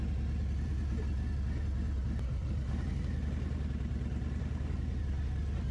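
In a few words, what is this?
motorcycle engine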